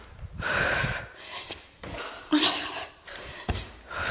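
A woman breathing hard through a fast bodyweight exercise: three heavy, gasping breaths about a second and a half apart, with a few dull thuds of feet and hands landing on an exercise mat.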